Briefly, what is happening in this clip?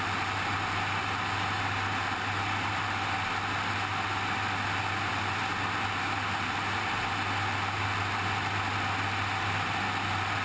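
Steady drone of a light aircraft's engine and propeller in cruise, mixed with rushing airflow over a wing-mounted camera: a constant low hum under a broad wind hiss, unchanging throughout.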